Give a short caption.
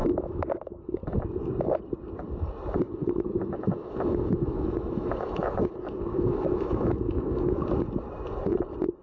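Muffled underwater noise picked up through a submerged camera's housing: continuous low rumbling and gurgling water with many scattered small clicks and knocks.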